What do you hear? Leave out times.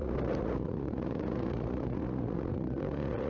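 Motorcycle engine running steadily while riding, heard close up from on the bike, with occasional sharp knocks over the rough dirt track.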